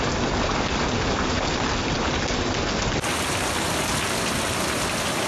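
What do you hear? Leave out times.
Rain falling steadily: a dense, even hiss with scattered sharp ticks of single drops.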